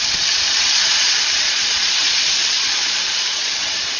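Water poured into a hot kadai of vegetables sautéed in oil, hissing loudly as it hits the hot pan and flashes to steam. The hiss peaks about a second in and slowly dies down.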